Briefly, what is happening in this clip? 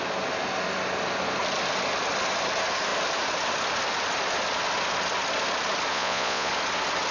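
ANR460 rice combine harvester running steadily as it cuts and takes in flattened, lodged rice, a dense machinery roar over a steady engine hum.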